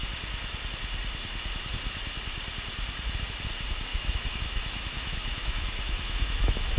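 Steady outdoor hiss with a low rumble of wind buffeting the action-camera microphone, and two soft thumps about six and a half seconds in.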